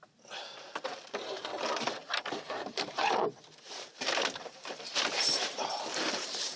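Rustling, scraping and knocking from handling a freshly caught pike and unhooking it with pliers, with several sharp clacks.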